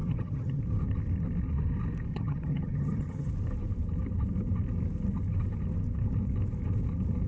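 Wind buffeting a microphone carried on a moving mountain bike: a loud, steady low rumble with a few faint clicks.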